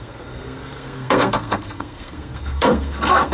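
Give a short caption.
A hand tool prying and bending at the rusty steel lip of a car's rear wheel arch: irregular sharp metal clicks, knocks and scrapes in clusters.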